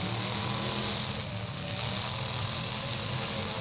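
Engines of several demolition derby cars running and revving together, a loud steady din with pitches that rise and fall as the drivers work the throttles.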